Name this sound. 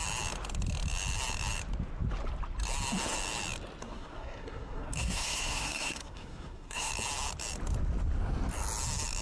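fishing reel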